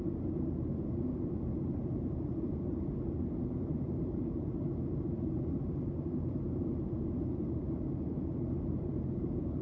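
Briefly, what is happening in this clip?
Boeing 737-800 cabin in flight: the steady, unchanging low noise of its CFM56 jet engines and the airflow, heard from a window seat over the wing.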